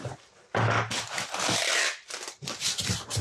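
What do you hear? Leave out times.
Clear packing tape pulled off a handheld tape dispenser in several loud rips, mixed with the rustle and crinkle of bubble wrap being handled and folded around a box.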